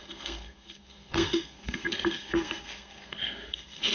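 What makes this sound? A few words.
metal parts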